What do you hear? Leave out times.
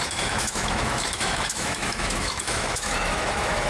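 Factory machinery running steadily while pressure cooker parts are made.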